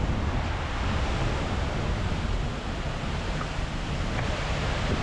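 Waterfall pouring down close by, heard from behind its falling curtain: a loud, steady rush of water with a deep rumble underneath.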